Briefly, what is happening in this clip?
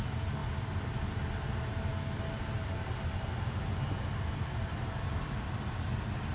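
Steady low rumbling background noise with no speech. A faint steady tone sits above it, and there are a few faint ticks.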